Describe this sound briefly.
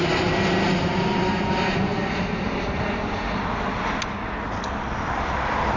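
Boeing 737 MAX 8-200's CFM LEAP-1B turbofans at climb power just after takeoff: a loud, steady jet rumble with a fan whine that slowly falls in pitch as the airliner passes and draws away.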